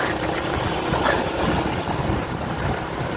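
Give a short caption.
A vehicle running along a road, heard from on board: a steady engine and road rumble.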